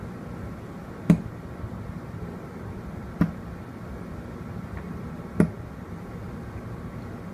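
Three sharp clicks about two seconds apart: push buttons being pressed on the ultrasonic cleaner's thermostat control panel. A faint steady low hum runs underneath.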